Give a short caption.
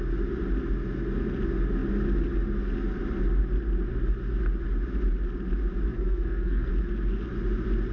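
A vehicle driving along beach sand.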